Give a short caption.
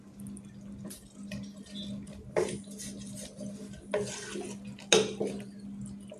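A wooden spatula stirring thick, watery chicken gravy in an aluminium pot, with wet sloshing and a few sharp knocks and scrapes against the pot's side. A steady low hum runs underneath.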